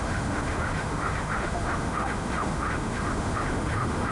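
Mallard ducks quacking faintly in quick runs of short quacks, several a second, over a low steady rumble.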